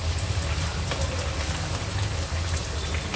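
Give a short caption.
Spring rolls deep-frying in hot oil, a steady sizzling and bubbling, with a few light clicks of a steel slotted skimmer against the pan as the rolls are lifted out.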